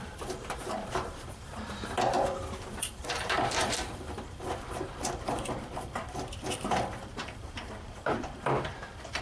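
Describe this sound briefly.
Scattered metallic clicks and knocks of a wrench loosening and removing the bottom 12 mm side-cover bolts from a small engine's crankcase, with the bolts clinking as they are handled.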